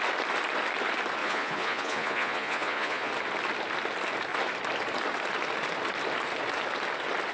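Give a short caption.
Large auditorium audience applauding steadily, a standing ovation of many hands clapping at once.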